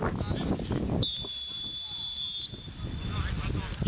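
Referee's whistle, one steady shrill blast of about a second and a half starting about a second in, stopping play for a foul.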